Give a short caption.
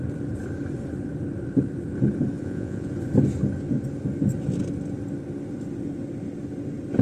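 A car driving on city streets: a steady low engine and road rumble.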